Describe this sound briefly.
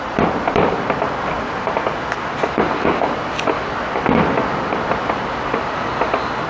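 Aerial firework shells bursting: a steady run of sharp bangs at irregular intervals, some coming in quick clusters.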